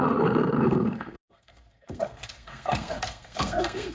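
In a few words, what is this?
dog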